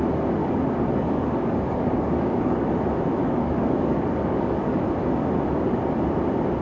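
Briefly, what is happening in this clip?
Jet airliner cabin noise: a steady, even rush of engine and air noise, deep and without change.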